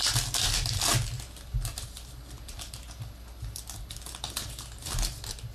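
Foil trading-card pack wrapper crinkling and crackling as it is handled and opened by hand. The crinkling is densest in the first second, with scattered crackles afterwards and another brief cluster about five seconds in.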